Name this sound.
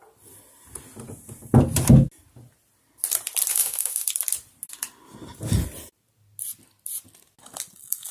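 wrapper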